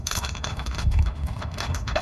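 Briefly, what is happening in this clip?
Dog eating from a bowl: steady chewing with many sharp, crunchy clicks of food and teeth.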